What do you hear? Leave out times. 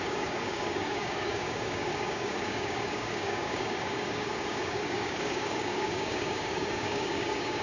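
Steady, loud running noise of a twin-head HDPE blown film extrusion line, KS-FE55S: motors, air-ring cooling air and winding rollers together, with a few constant hum tones.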